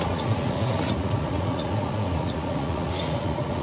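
Steady low rumble of a car heard from inside its cabin, with a few faint ticks.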